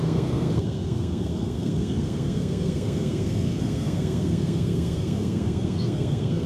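Outdoor field ambience: a steady low rumble with a faint, brief bird chirp about five and a half seconds in.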